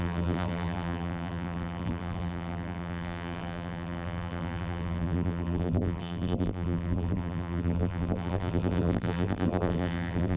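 Street traffic noise with wind buffeting the microphone, a steady dense rumble, and a brief high double beep about six seconds in.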